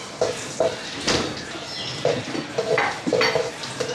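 Ginger and garlic sizzling in hot sesame oil in a wok, while a slotted spatula stirs and knocks against the pan about twice a second.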